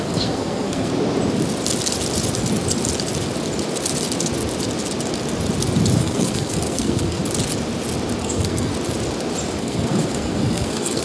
Soundscapes > Nature
Tall Grass Brushing Together in the Wind with Small Waterfall master
A close up (asmr) recording of tall grass brushing against itself in a gentle breeze. The background wash noise is from a small waterfall about 200 ft behind the grass. Recorded using Sennheiser shotgun mic Zoom F3 recorder
ambient, asmr, brush, brushing, field-recording, grass, ground, nature, outdoors, sound-design, water, waterfall, wind